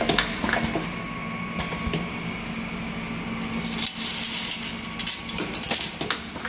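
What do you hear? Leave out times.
AM171C semi-automatic argon arc welding head sealing machine running with a steady hum and scattered mechanical clicks and knocks.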